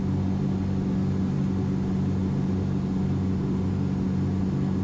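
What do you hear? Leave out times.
The twin geared, turbocharged Continental GTSIO-520 piston engines and propellers of a Cessna 421C, heard inside the cabin. They make a steady, low, throbbing drone, with the props pulled back to 1900 RPM.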